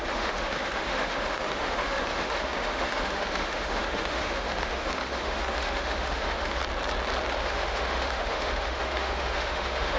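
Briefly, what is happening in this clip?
Steady rain hiss mixed with the constant low rumble of a 2M62U two-stroke diesel locomotive hauling a train of empty gondola cars.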